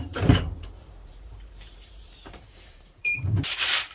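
Manual clamshell heat press being clamped shut: a heavy clunk, then a second one half a second later. Near the end the press's timer beeps briefly, the press opens with a thump, and parchment paper rustles as it is lifted off the shirt.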